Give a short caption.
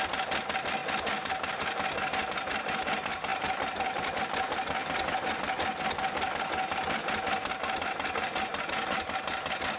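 Small single-cylinder Lister stationary engines running with a regular beat.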